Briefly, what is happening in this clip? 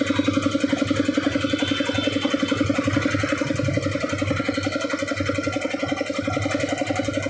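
Twin-cylinder reciprocating air compressor pump, driven by an electric motor, running steadily with a fast, even pulse.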